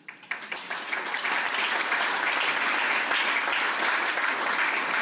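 Audience applause: a few scattered claps that within about a second and a half build into steady, dense clapping.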